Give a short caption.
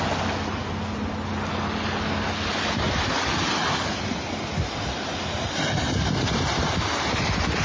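Small Gulf waves breaking and washing up on a sandy beach.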